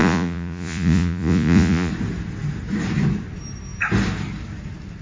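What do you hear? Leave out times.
Steel sliding door of a grill's charcoal storage box being pushed along its track, rumbling and scraping metal on metal in several strokes.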